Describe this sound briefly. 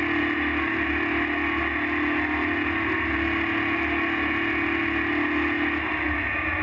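Diesel engine of the tractor towing a pull-type earth scraper running steadily under load.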